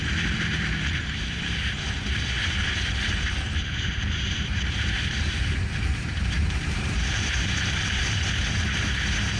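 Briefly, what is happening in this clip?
Motorcycle engine running at road speed under a steady rush of wind over the microphone.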